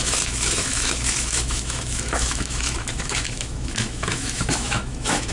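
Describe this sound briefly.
Foil trading-card pack wrappers crinkling as they are handled and opened: a run of irregular crackles with a few sharper snaps.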